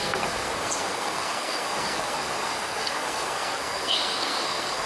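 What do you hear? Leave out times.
Countryside ambience.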